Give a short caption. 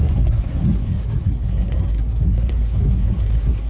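Rain falling on a car's roof and windscreen over the steady low rumble of the car driving, heard from inside the cabin.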